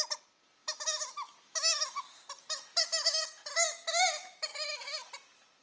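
Rubber squeaky dog toy squeaking over and over in quick runs as a boxer dog bites and tugs on it, each squeak bending up and down in pitch; the squeaking stops shortly before the end.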